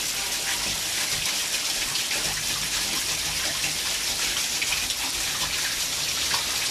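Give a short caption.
Steady rain falling: a constant even hiss with scattered sharper taps of drops.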